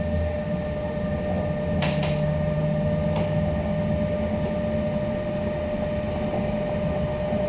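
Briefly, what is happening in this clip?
Inside a passenger train coach's entrance vestibule: a steady electrical hum over a low rumble.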